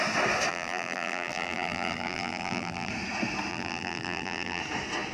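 OO gauge model steam tank locomotive running slowly along the layout track: a steady hiss with a few faint, irregular clicks.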